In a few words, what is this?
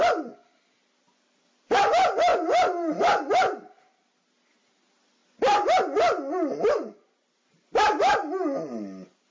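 dog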